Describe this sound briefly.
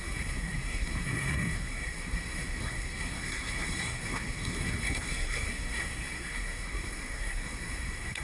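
Wind buffeting the microphone over choppy water.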